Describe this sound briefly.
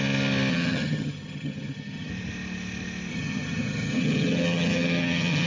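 Piaggio Zip 4T scooter's small four-stroke engine held at high, steady revs while the rear wheel spins on the grass in a stationary burnout.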